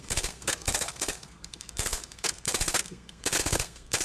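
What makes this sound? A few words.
airsoft pistol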